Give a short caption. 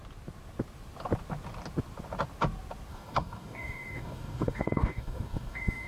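A car key jangling and clicking as it is handled, inserted and turned in the ignition of a 2011 Honda Accord.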